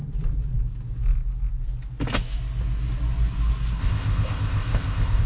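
Low steady rumble of tyres and road inside a slowly rolling Tesla Model 3, an electric car with no engine note. There is a single sharp click about two seconds in, after which a faint hiss of outside noise rises.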